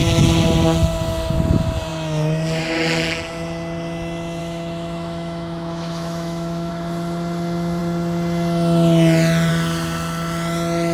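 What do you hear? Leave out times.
SAB Goblin Fireball electric RC helicopter in flight: a steady whine from its motor and rotor.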